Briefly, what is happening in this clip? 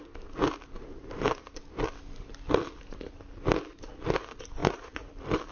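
Close-miked chewing of crushed shaved ice.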